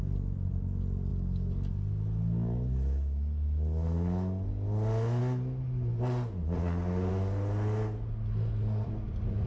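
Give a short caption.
Peugeot 106 S16's 1.6-litre 16-valve four-cylinder engine heard from inside the cabin while driving, revs climbing under acceleration.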